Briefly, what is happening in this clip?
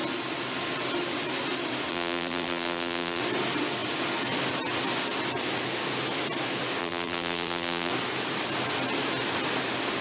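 Steady loud rushing noise with a faint steady hum in it, starting abruptly and never changing.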